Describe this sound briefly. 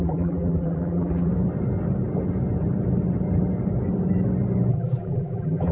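Z 20500-series (Z2N) electric multiple unit's motor car humming with steady tones.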